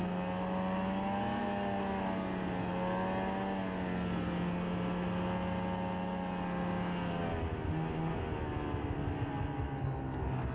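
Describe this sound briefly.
Snowmobile engine heard from on board, running at a steady cruising speed with its pitch rising and dipping slightly with the throttle.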